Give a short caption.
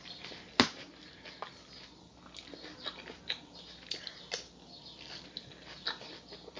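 Close-miked chewing of crisp lettuce salad: wet crunches and mouth clicks, mixed with a fork clicking against the bowl.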